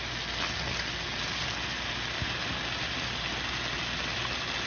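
Ground beef browning in a pan, giving a faint, steady sizzle.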